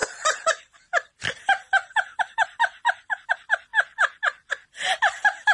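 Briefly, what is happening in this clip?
Women laughing heartily in quick, repeated 'ha-ha-ha' runs: deliberate laughter-yoga laughter from the 'giggle phone' exercise.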